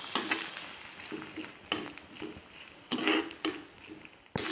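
A metal spatula stirring and scraping grated coconut and dried red chillies frying in oil in a pan, with light clicks and a faint sizzle, as the coconut is fried for tempering. Near the end a steady hiss sets in suddenly.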